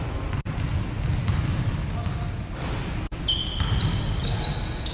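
Pickup basketball on a hardwood gym court: a basketball being dribbled and short, high sneaker squeaks on the floor, over a low rumble from the hall. The sound cuts out for an instant twice.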